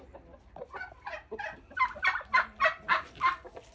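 Poultry calling, chickens and turkeys together: a run of short, repeated calls, about three a second, starting about a second in and loudest in the second half.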